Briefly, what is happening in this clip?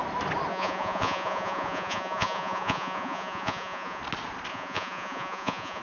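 Basketball being dribbled on an asphalt court.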